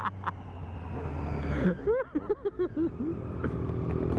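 Motorcycle engine under way, its note rising for about two seconds and then dropping suddenly, as in a gear change, followed by a short run of six or so rising-and-falling warbles before the steady engine running resumes.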